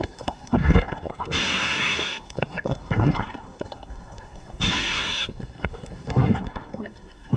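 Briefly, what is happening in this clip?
A scuba diver breathing through a regulator underwater.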